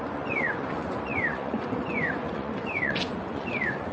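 Accessible pedestrian crossing signal chirping: one short falling chirp repeated evenly about every 0.8 s, five times, over steady street noise.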